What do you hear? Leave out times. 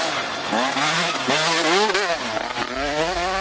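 Dirt bike engine revving hard, its pitch climbing and dropping several times as the rider works the throttle and gears.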